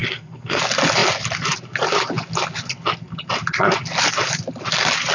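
Paper sandwich wrapper rustling and crinkling in several irregular bursts as a sub is unwrapped.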